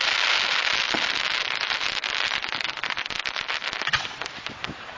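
Aerial fireworks shell bursting into crackling stars: many rapid sharp pops that thin out and fade toward the end. A louder bang comes about a second in, and another about four seconds in.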